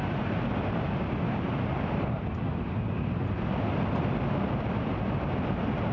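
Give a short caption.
Steady running noise of an N700-series Shinkansen travelling at speed through a tunnel, heard from inside the passenger cabin.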